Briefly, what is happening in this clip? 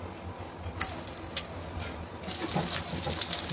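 Shami kababs sizzling as they shallow-fry in hot oil in a pan, a crackling hiss with scattered pops over a low hum.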